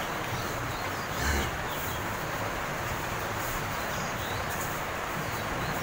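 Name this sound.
barn ambience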